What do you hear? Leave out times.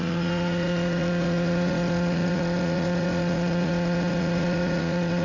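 Mitsubishi TL231 brush cutter's 23cc two-stroke engine held at high revs, steady and loud.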